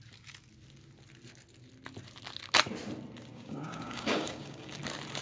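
Clear plastic packaging crinkling and rustling as board game cards are handled, with scattered small clicks and one sharp snap a little past two and a half seconds in.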